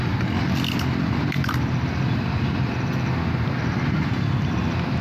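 Steady low outdoor rumble, with a few short clicks and a brief scratchy sound about one and a half seconds in from handling the taped stick and scotch tape.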